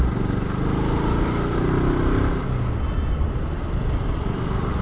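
KTM RC 200 motorcycle's single-cylinder engine running steadily on the move, with road and traffic noise, the engine note swelling briefly about two seconds in.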